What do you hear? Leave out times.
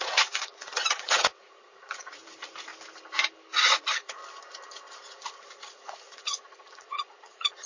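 Food-plating handling sounds: a ceramic plate, chopsticks and a plastic container clicking, tapping and rubbing as grilled eggplant is dished up and topped with chopped green onion. The clicks and scrapes come irregularly, in louder clusters.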